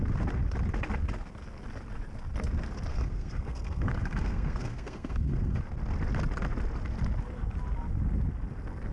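Wind buffeting the microphone of a camera on a mountain bike descending fast, with tyres rolling over a wet dirt trail and the bike rattling and clicking over bumps.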